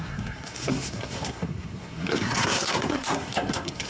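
A metal intercooler pipe with silicone boots being handled on a truck bed: a few sharp knocks, then a stretch of scraping and rustling about two seconds in.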